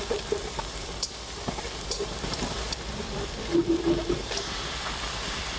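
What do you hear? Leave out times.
Hot oil sizzling and bubbling in a wok, with wooden chopsticks clicking and scraping against the pan as shredded ginger and sliced lemongrass are stirred in. The sizzle is steady, broken by short clicks.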